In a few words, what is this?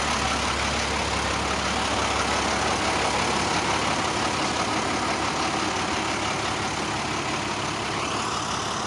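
truck engine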